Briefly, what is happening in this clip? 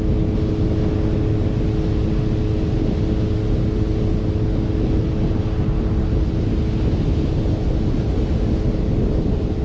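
Motorcycle riding at a steady pace.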